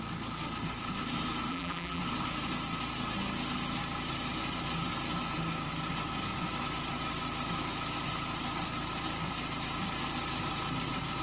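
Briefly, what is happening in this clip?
Woodland Mills portable bandsaw mill cutting a log: its gas engine runs steadily under load with a steady high tone above the low engine hum as the band blade is pushed through the wood.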